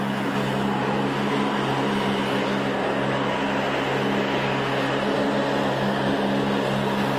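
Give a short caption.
A ride-on floor-cleaning machine running with a loud, steady hum: a constant low drone with a rushing noise over it, unchanging throughout.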